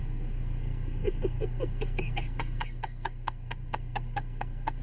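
Rapid cackling laughter in short pitched bursts, about five a second, starting about a second in, over a steady low engine rumble.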